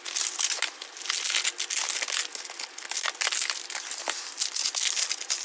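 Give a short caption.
Plastic packaging on stationery being torn open and crinkled by hand: irregular rustling and crackling with short louder tearing sounds.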